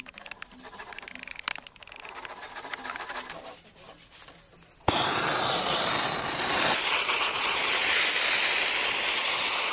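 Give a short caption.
Wooden boat-frame timbers knocking and scraping as they are handled and clamped, in scattered sharp knocks.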